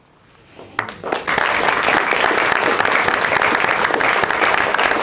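Audience applauding, beginning about a second in: many hands clapping in a dense, loud patter.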